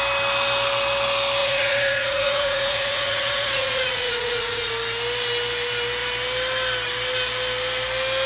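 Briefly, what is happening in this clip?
Corded rotary tool grinding a dog's toenails: a steady motor whine whose pitch dips and recovers several times.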